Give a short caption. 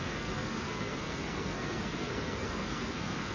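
Dryer blowers of a Washtec SoftCare Pro rollover car wash running in the drying stage, blowing air over the car in a steady, unbroken rush.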